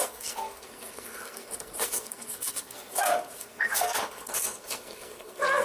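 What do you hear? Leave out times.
A screw squeaking as a hand screwdriver tightens it through a uPVC door handle into the frame, in about six short, irregular squeals, one for each twist.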